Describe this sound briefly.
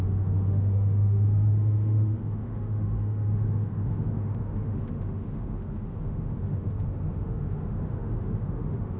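A car's engine and tyre noise heard from inside the moving cabin: a steady low drone under a road rumble.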